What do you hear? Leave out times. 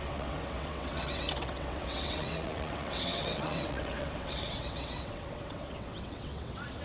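A small bird singing nearby: four or five short bursts of rapid high chirps, over a steady outdoor background hum.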